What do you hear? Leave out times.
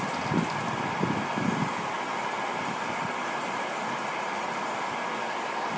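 A steady mechanical hum and hiss, like a running fan.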